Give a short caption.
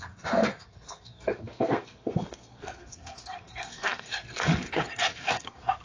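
Dogs panting, including a pug.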